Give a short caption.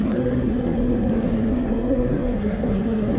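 Yamaha R1's inline-four engine running at speed on a highway.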